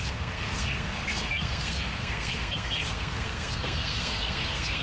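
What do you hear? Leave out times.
Small birds chirping: many short, quick rising chirps and sharp calls repeating, over a steady low rumbling background.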